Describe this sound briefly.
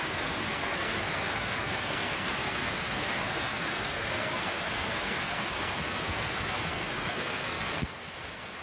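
Heavy rain pouring down, a steady, even hiss without separate hits.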